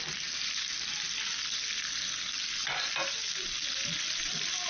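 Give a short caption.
Sliced kielbasa sizzling in a cast iron skillet turned up to medium-high heat to char it: a steady frying hiss.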